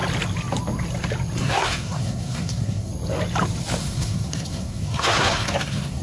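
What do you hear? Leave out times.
Pond water sloshing and splashing as a person wades through a dense lotus pond, pushing through leaves and stems, in irregular bursts.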